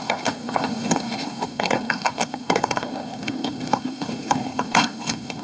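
Irregular small clicks and taps of a laptop RAM stick being worked into its memory slot by hand, plastic and metal knocking as the module is pushed and seated. The sharpest click comes about four and a half seconds in.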